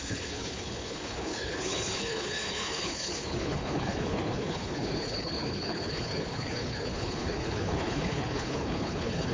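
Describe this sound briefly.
Norfolk Southern mixed freight train's cars rolling past at close range: a steady rumble of wheels on rail, with brief high-pitched wheel squeals now and then.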